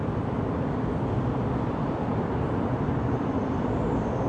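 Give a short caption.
Distant road traffic: a steady low rumble that slowly grows louder.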